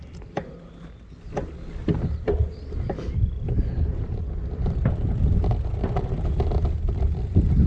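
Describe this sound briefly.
Gravel bike being ridden, with wind buffeting the action camera's microphone as a heavy low rumble.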